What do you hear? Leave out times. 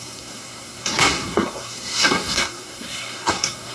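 Carving knife shaving a wooden stick.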